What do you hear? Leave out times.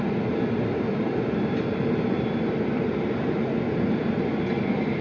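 Steady low engine rumble heard from behind glass on an airport apron, with a faint high whine over it, as an Airbus A380 taxis close by.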